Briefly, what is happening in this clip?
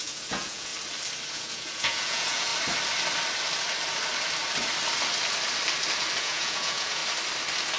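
Slices of Canadian bacon sizzling on a hot electric skillet.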